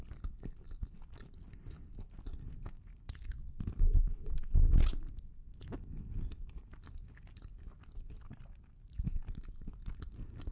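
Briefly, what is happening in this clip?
Close-miked biting and chewing of a carne asada burrito, with irregular wet mouth sounds and scattered small clicks.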